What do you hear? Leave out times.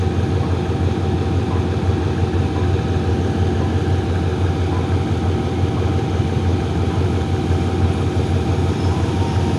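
Diesel locomotive running steadily with a low rumble.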